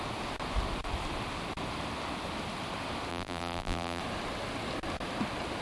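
Steady rushing of a shallow river running over stones, with a few low wind bumps on the microphone in the first second.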